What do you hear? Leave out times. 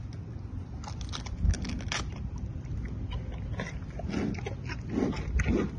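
Giant panda biting and chewing a bamboo shoot: crunching and cracking of the fibrous stalk.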